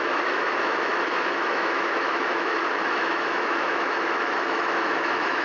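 A train running, heard as a steady, even rushing noise with no sharp events.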